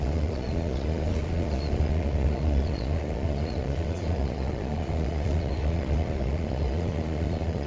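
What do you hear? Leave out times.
Steady low rumble of outdoor background noise.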